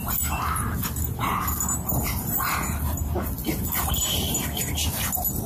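A young dog giving faint, short whines and yips several times as it jumps for a ball on a rope held above it.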